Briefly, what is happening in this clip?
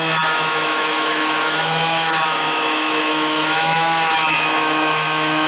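Dremel Multi-Max oscillating multi-tool running as it slowly cuts into a round log, a steady buzz.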